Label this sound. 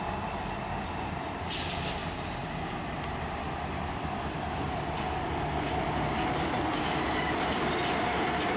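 locomotive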